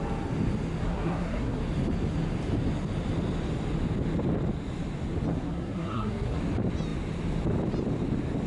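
Wind buffeting the microphone over a steady low hum and the rush of water, heard from the open deck of a moving car ferry.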